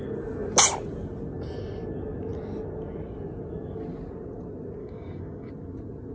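A single short, sharp burst of noise about half a second in, much louder than anything else, over a steady low background hum.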